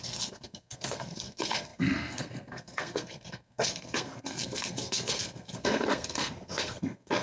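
Clear plastic bag crinkling as it is handled and slit open with a knife: faint, irregular crackles with a few short pauses.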